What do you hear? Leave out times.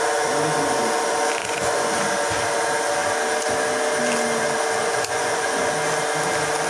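A motor running steadily, humming with several held tones.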